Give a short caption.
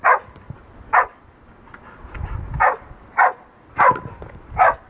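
Search dog giving a bark alert.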